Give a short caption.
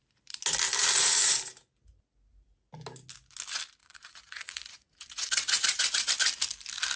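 Small round beads rattling and clinking as they are poured out of plastic bottles into the cups of a metal muffin tin.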